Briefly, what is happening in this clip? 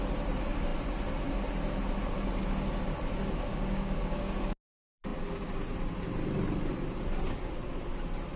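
Steady engine hum and road noise inside the cabin of a Mitsubishi-engined coach bus.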